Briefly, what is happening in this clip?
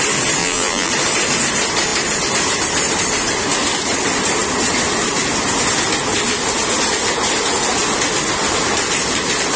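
Two passenger trains running at speed on parallel tracks close together: a steady, loud rumble and rattle of steel wheels on rails, with clickety-clack over the rail joints.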